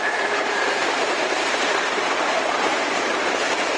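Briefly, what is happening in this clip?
Freight train of Eaos open coal wagons rolling past: steady rumble and clatter of wheels on the rails.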